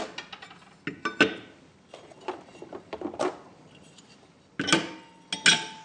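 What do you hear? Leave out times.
Steel harmonic balancers and stamped-steel crankshaft pulleys being handled and set down on a workbench.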